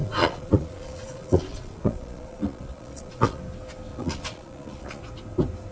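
Wooden spatula stirring a thick curry sauce in an enamelled cast-iron pan, with soft scrapes and about a dozen irregular knocks against the pan.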